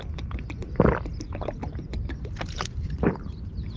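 Handling noise from a plastic juice bottle, its cap and a plastic bag: a few short rustles and knocks about a second apart, with many small crinkly clicks, over a steady low rumble of wind on the microphone.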